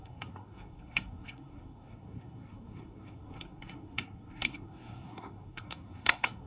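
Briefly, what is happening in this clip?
Scattered small clicks and taps from the captive screws of an HP EliteBook 835 G7's aluminium bottom cover being undone.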